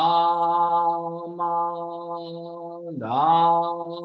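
A man chanting a Shin Buddhist sutra from a service book, drawing out long syllables on an almost level pitch. About three seconds in his voice dips and rises into the next syllable. His voice is hoarse, which he puts down to allergies, saying he sounded like a frog.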